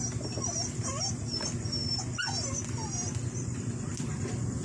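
A dog whimpering and yipping in short cries that rise and fall in pitch. A few sharp snaps come from yardlong beans being broken by hand.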